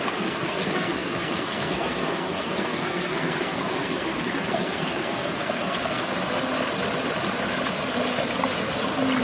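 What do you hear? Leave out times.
Steady rush of a shallow rocky stream running over stones.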